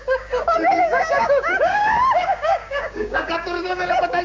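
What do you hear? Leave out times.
Men laughing: snickering and chuckling in a run of voiced bursts, with some words mixed in.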